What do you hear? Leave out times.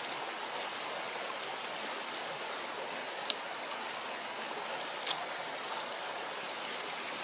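Shallow stream running steadily.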